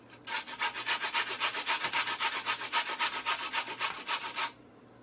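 A raw carrot being grated by hand on a stainless-steel box grater, in quick, regular strokes that start about half a second in and stop shortly before the end.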